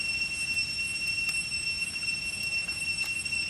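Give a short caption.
A steady, high-pitched insect drone runs throughout. Over it come scattered small clicks of a knife shaving a wooden skewer.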